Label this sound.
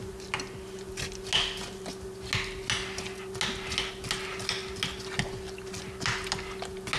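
food dropping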